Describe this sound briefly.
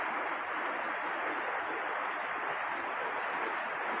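Heavy rain falling, a steady unbroken hiss.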